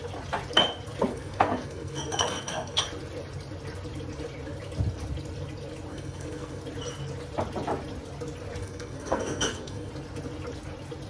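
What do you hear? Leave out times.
Water running steadily from a kitchen tap.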